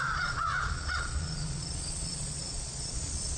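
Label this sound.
bird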